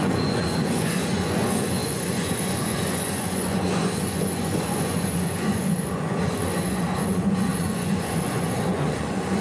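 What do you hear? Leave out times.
Subway train running through a tunnel, heard from inside the car: a steady rumble of wheels on rails, with a high-pitched wheel squeal that comes and goes.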